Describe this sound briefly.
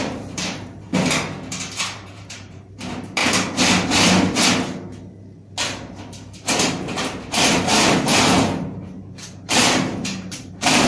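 Sheet-steel panels of a spray booth being handled and fitted together by hand: a run of irregular knocks and thuds with longer stretches of metal rattling and scraping.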